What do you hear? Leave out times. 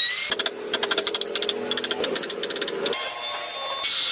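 Compact trim router running and cutting wood with a high steady whine that jumps in pitch a couple of times.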